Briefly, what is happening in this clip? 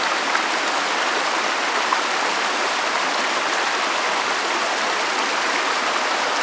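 Shallow rocky stream rushing over stones and small cascades, a steady hiss of flowing water.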